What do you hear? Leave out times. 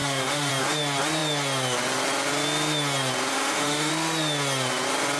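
Yamaha F1ZR's 110 cc two-stroke single-cylinder engine being revved with repeated throttle blips, its pitch rising and falling, some blips quick and some slower swells, to check the carburettor tuning.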